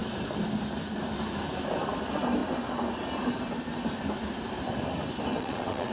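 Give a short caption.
Express passenger train passing at speed without stopping: the wheels of its long string of coaches clatter on the rails in a steady, continuous rumble.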